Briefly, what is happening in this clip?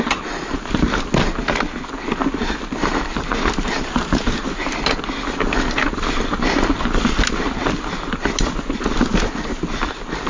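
Ibis Ripmo mountain bike rattling down a chunky trail of loose rocks, with tyres crunching over stones and frequent sharp knocks and clatters as the suspension works hard.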